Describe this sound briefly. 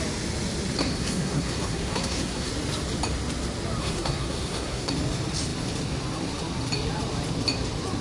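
Steady outdoor hiss in a park.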